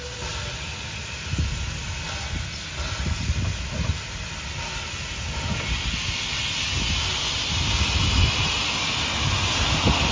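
Caledonian Railway No. 419, a 0-4-4 tank steam locomotive, moving slowly past with a steady hiss of escaping steam that grows louder from about six seconds in. The tail of its whistle fades away at the start.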